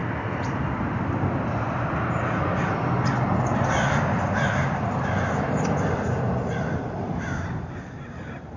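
Crows cawing: a run of short, harsh calls repeated from about three to seven and a half seconds in, over a steady background hiss that drops away near the end.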